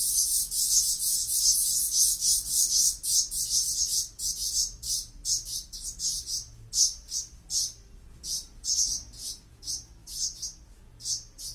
Hausrotschwanz nistet in der Isländische Straße
Der Hausrotschwanz nistet in Mauernischen und sogar auf Balkonen. Sein Ruf klingt rauh und abgehackt: Mancheiner hört ein Hik Tek Tek heraus.